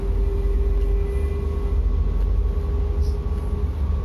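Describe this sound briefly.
Cabin noise inside a moving TER regional train.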